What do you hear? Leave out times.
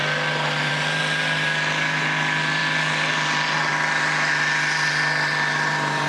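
Diesel pulling tractor running flat out under load as it drags the weight sled, a loud steady engine note with a high whine that slowly rises in pitch.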